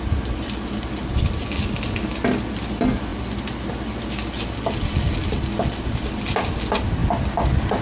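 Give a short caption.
Wooden spatula stirring diced food in a nonstick frying pan: irregular clicks and scrapes against the pan over a low sizzle.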